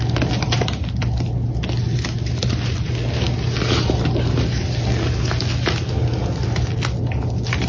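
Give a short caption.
Hands squeezing and kneading a sponge in thick, foamy Ajax cleanser paste, making continuous wet crackling and squishing sounds.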